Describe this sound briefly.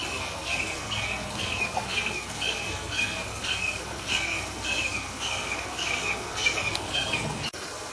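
A raptor calling overhead.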